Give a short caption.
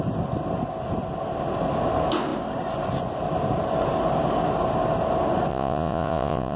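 A steady mechanical hum with a constant mid-pitched tone over a low rumbling noise, unchanging throughout.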